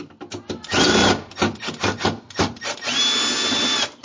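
Cordless drill-driver backing out the screws of a freezer's back panel. It runs in a short burst about a second in, then clicks and knocks as it is handled, then a steadier whine near the end.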